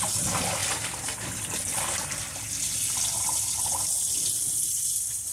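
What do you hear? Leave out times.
Kitchen faucet running onto bitter leaves in a basin of water in a stainless steel sink, with splashing as the leaves are rinsed and handled.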